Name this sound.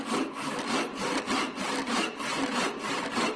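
handsaw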